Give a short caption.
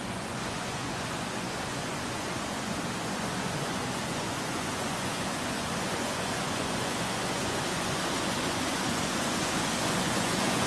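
Rushing water of a mountain stream cascading over rocks.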